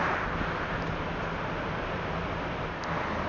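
Steady outdoor city background noise: a continuous low roar with a faint low hum, a little louder at the start.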